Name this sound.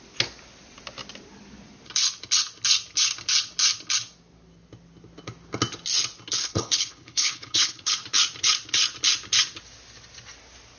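ratchet wrench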